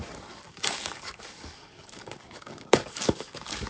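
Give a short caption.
Hands handling and opening a cardboard cereal-bar box.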